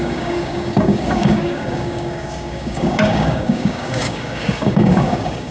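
Tag hole drilling machine punching holes in a stack of paper tags: a sharp knock each time the twin hollow-drill head comes down, four main strokes at irregular spacing with a few lighter ones, over a faint steady motor hum.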